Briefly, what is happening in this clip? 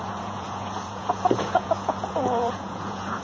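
A few short animal calls.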